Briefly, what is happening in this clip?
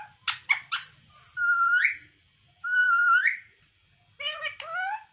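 Indian ringneck parakeet chattering and calling: a rapid string of short squawks, chirps and whistled calls that glide up and down in pitch, in quick bursts with brief pauses.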